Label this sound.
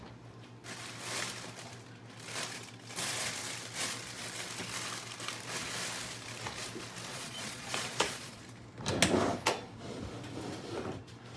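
chip bag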